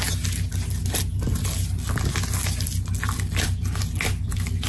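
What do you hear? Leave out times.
Sticky enriched bread dough being kneaded by hand in a glass bowl: irregular soft tearing and squishing as the dough is pulled apart and pressed, with butter and shortening being worked in. A steady low hum lies underneath.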